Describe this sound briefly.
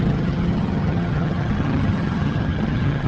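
Steady rush of a swollen, flood-brown river below a bridge.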